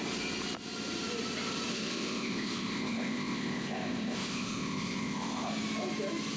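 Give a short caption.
A steady mechanical hum with a thin whine whose pitch drifts slowly down.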